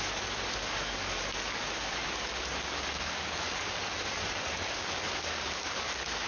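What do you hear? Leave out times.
Steady rain falling on leaves in woodland: an even hiss, with scattered sharp taps of single drops.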